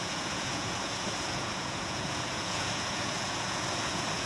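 Steady rush of ocean surf washing over the shoreline lava rocks, an even noise with no separate splashes or calls.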